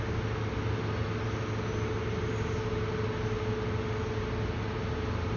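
Steady hum and hiss of factory machinery and ventilation, with a constant mid-pitched tone running through it.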